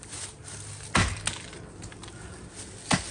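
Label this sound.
axe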